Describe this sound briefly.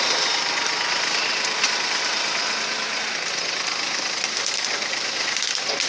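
Kubota B2261 compact tractor's three-cylinder diesel engine running steadily while its front-loader rake digger works into overgrown pond ground.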